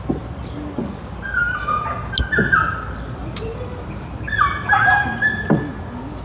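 A dog whimpering and yipping in short high whines, in two bouts, with a sharp click about two seconds in.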